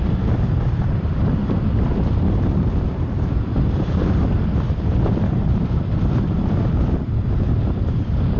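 Wind buffeting the microphone of a camera on a moving vehicle, a steady low rumble mixed with road noise.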